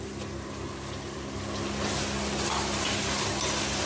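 Onion-tomato masala sizzling in an aluminium pressure cooker, with fresh mint and coriander leaves just added. From about two seconds in, a spatula stirs the mix and scrapes against the pot several times, and the sizzle grows louder.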